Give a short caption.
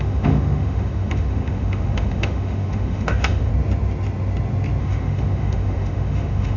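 Cotton swab scrubbing a laptop motherboard to clean burn residue off around a chip: faint, scattered scratchy clicks over a steady low hum.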